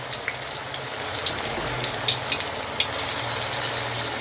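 Spinach pakoras deep-frying in hot oil in a wok: a steady sizzle with frequent small crackles and pops.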